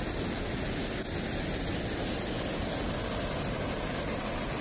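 Steady rushing of river water pouring over a weir's spillway.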